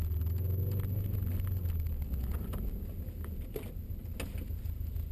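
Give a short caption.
Subaru Impreza WRX STI's turbocharged flat-four running at low speed, heard inside the cabin.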